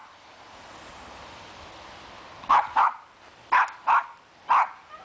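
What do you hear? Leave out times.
Dog barking repeatedly: short, sharp single barks in quick runs.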